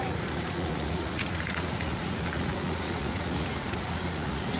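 Outdoor ambience by a pond: a steady low rumble under a high pulsing of about five beats a second, with a few short high chirps.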